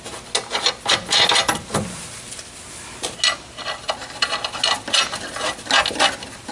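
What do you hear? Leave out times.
Small metal clicks, taps and rattles of nuts, bolts and a steel mounting bracket being handled and hand-threaded against a truck frame.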